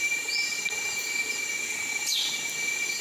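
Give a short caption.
Rainforest ambience: a steady high-pitched insect drone.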